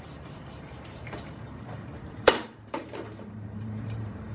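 Handling noise on a bare cast-iron engine block: scattered light clicks, then a sharp knock about two and a half seconds in and a smaller one half a second later as things are set down on it. A low steady hum comes in near the end.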